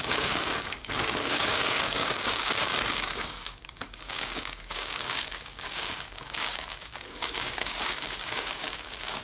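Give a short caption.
Plastic postal mailer bag crinkling and rustling as it is handled and opened, with irregular crackles throughout.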